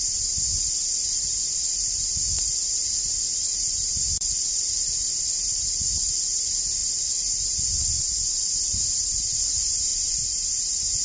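Cicadas singing: a loud, steady, high-pitched buzz that breaks off for an instant about four seconds in.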